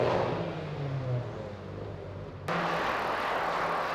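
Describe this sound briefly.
Car engines revving and passing.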